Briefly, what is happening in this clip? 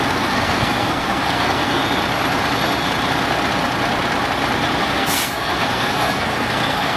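Fire engine diesel engines idling steadily as a loud, even rumble.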